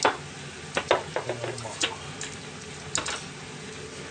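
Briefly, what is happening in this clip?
Chicken liver simmering in soy-based liquid in a small aluminium saucepan on a gas burner, over a steady low hum.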